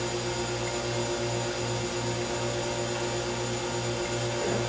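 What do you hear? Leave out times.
Steady electrical mains hum made of several constant tones.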